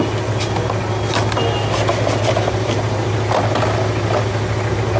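A steady low hum with a few sharp clicks and light rattles as a set of spark plug wires is handled. The loudest click is about three and a half seconds in.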